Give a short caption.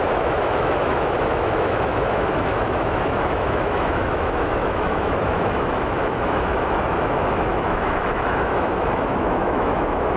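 Airbus A380 slowing on the runway after touchdown: a loud, steady rush of its jet engines.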